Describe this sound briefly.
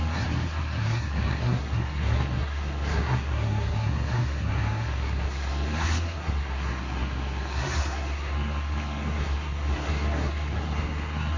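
Dodge Ram pickup's Cummins turbo-diesel inline-six under full load, pulling a sled down a dirt track. The engine note holds loud and steady, with only small wavers in pitch.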